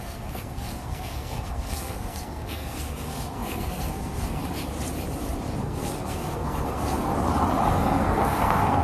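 Night street ambience heard while walking, with low rumble and faint scattered ticks from the handheld recording. A passing vehicle's noise swells over the last two seconds.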